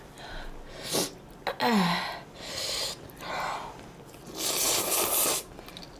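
A woman slurping thick instant ramen noodles from chopsticks in several noisy sucks, the longest about five seconds in. About two seconds in there is a short burp that falls in pitch.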